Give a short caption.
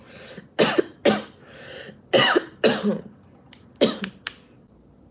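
A woman's coughing fit.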